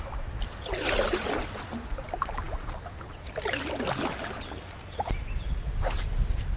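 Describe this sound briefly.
Double-bladed kayak paddle dipping and pulling through the water on alternating sides.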